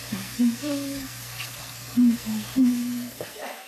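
A woman humming a tune in short held notes, over a steady low hum that stops near the end.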